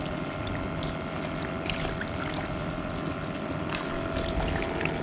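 Lake water lapping and trickling at the shore, with a faint steady hum underneath and a few small ticks.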